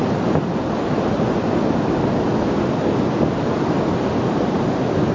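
Steady, loud rush of a fast white-water mountain river pouring over rocks.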